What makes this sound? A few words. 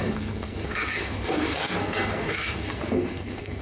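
ladle stirring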